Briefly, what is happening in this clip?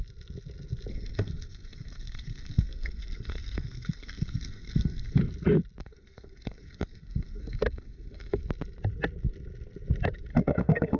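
Water gurgling and sloshing close to the microphone, with frequent knocks and clicks throughout.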